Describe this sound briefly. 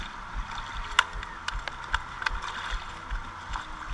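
Kasilof River current rushing past the gravel bank in a steady hiss.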